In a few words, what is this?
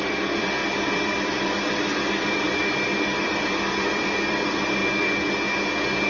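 vacuum cleaner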